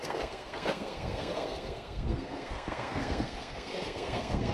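Steady rushing of wind and sea water, with wind gusting irregularly on the microphone.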